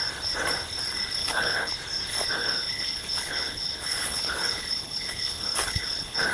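A steady, pulsing high chirring of night insects, with soft rustling steps through dry leaf litter about once a second and a single sharp click near the end.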